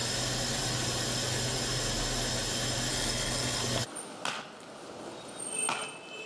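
Steady hiss with a low hum from a lit gas stove burner, cutting off about four seconds in. Then an axe chopping firewood: three sharp strikes about a second and a half apart.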